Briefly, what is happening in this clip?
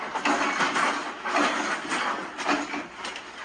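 Hotel room fittings rattling and creaking as the building shakes in a strong earthquake.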